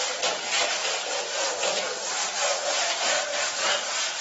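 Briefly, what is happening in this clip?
Whiteboard duster rubbing back and forth across a whiteboard, wiping off marker writing: a run of dry scrubbing strokes.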